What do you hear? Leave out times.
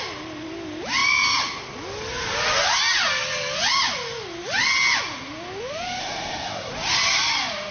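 Racing quadcopter's brushless motors and propellers whining, the pitch constantly rising and falling as the throttle changes, with several short louder rushes of air noise on throttle punches. The motors are flown without the C-clips that hold their rotors on.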